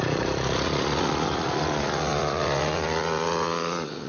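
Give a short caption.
Dirt bike engine running as the bike is ridden.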